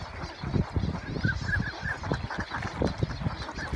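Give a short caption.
A flock of dabbling ducks, mostly northern pintails, calling with many short, high notes scattered irregularly, over a steady low rumble.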